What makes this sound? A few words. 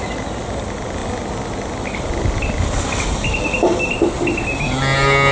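cow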